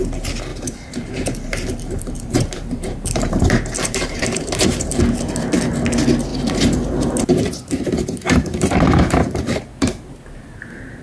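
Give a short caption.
A tape-covered paper strip being worked by hand inside a sealed laptop fan housing to pick up trapped dust and fur: scattered small clicks, taps and rustling scrapes against the housing.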